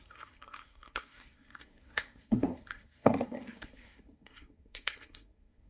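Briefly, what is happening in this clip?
Irregular clicks, knocks and scraping of gloved hands and a screwdriver handling parts inside a desktop PC case while the 2.5-inch SSD and its SATA cable are taken out, with a few sharp knocks standing out among softer rustling.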